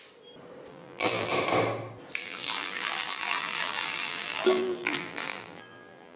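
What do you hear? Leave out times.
Water pouring and splashing over chana dal in a steel mesh strainer as it is rinsed, with a few metal knocks and clatters.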